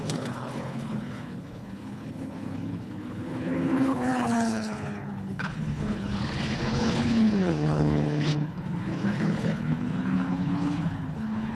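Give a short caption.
Several different cars lapping a race circuit in turn, their engines revving up and dropping back through the gears.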